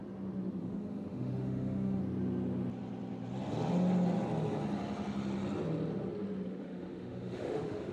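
Lamborghini Diablo VT's V12 with a very loud exhaust, driving off at low speed in an underground car park. Its sound swells as the car passes close by about three and a half seconds in, and rises briefly again near the end.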